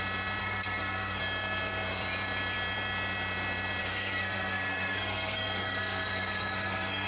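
Steady news-helicopter cabin noise picked up through the pilot-reporter's headset microphone: a constant hum with a set of high, unchanging whining tones. A single short click comes about half a second in.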